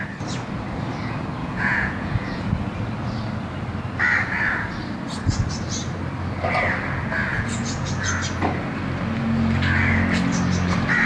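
Crows cawing, a string of short separate caws throughout, with a low steady hum coming in over the last few seconds.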